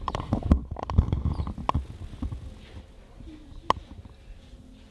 Bastion, Helsinki, Финляндия - 2 sparrows on feeder, a dove and a titmouse
feeder on the bastion wall tea ceremony